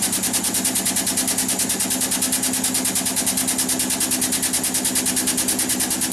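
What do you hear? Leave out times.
Handheld power tool driving a coilover load tester to compress a coilover shock through its travel. It runs with a rapid, even pulsing.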